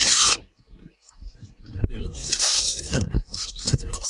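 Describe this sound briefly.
Clear plastic packaging crinkling and cardboard box flaps scraping as a bag is pulled out of a shipping box.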